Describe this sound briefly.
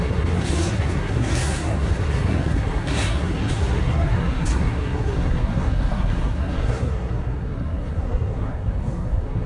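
Freight train of covered coil cars rolling past on a far track: a steady low rumble.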